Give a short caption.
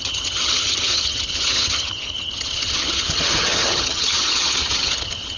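Rustling and crinkling of a fresh hemlock bough's needles and twigs brushing over dry fallen leaves as the branch is handled and moved, in several separate bursts.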